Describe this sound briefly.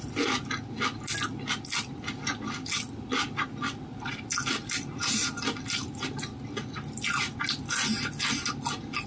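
Close-miked chewing of rice and steamed fish, with many irregular wet mouth clicks and smacks.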